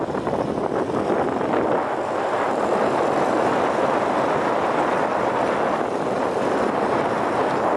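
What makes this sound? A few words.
wind noise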